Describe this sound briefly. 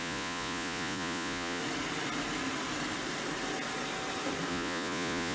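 iRobot Roomba 605 robot vacuum running on a hard laminate floor: a steady whir of its suction motor and brushes, with a few sharp knocks scattered through.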